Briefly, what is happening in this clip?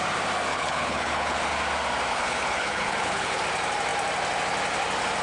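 2014 Harley-Davidson Ultra touring motorcycle's V-twin engine starting.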